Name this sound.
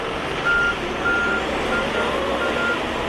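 bulldozer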